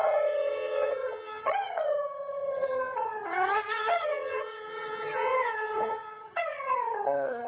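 Schipperke dog howling in long drawn-out howls, each sliding down in pitch, with short breaths in between.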